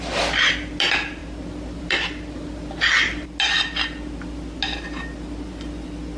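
A spoon scraping mug-cake batter out of a bowl into a ceramic mug, with soft scraping and four sharp taps of the spoon against the rims.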